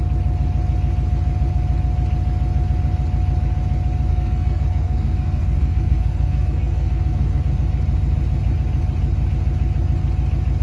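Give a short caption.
A 1946 Ford convertible idling steadily, under the steady whine of the power top's motor as the folding top lowers.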